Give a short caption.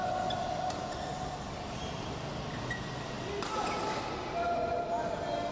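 Busy indoor badminton hall: a steady murmur of voices and hall noise.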